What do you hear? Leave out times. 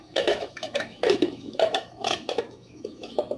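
Hand-blender chopper bowl, lid and packaging being handled: irregular plastic clicks, knocks and rustles.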